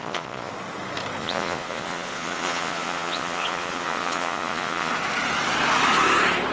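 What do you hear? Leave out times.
A motorised two-wheeler approaching and passing close by on the road.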